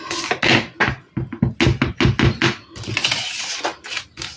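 Clear stamp on an acrylic block tapped repeatedly against a handheld ink pad to ink it: a quick run of light plastic taps in the middle, followed by a short rustle of paper.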